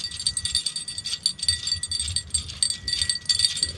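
Light metallic jingling in quick, uneven shakes, like a small bell, with a faint steady high ring, over a low rumble of wind on the microphone.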